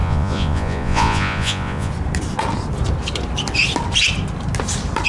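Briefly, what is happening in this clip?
Pickleball paddles striking a hard plastic pickleball during a rally.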